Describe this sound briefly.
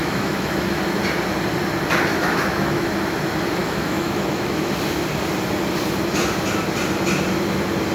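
Steady, loud drone of commercial kitchen machinery with a constant low hum, with a few light clinks of metal tandoor skewers being handled.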